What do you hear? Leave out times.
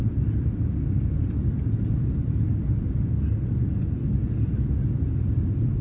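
Steady low rumble of an Airbus A330-300 airliner's engines and airflow, heard inside the passenger cabin during descent on approach to landing.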